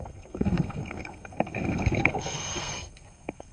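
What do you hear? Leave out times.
Diver's scuba regulator breathing underwater.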